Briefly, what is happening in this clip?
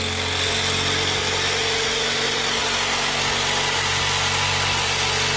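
Corded jigsaw running steadily as it cuts through a sheet of plywood, with a steady motor whine under the rasp of the blade.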